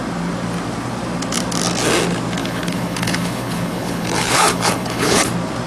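Zipper on a DJI Osmo Mobile 3 hard-shell carrying case being pulled open in two runs: a softer one about two seconds in and a louder one near the end.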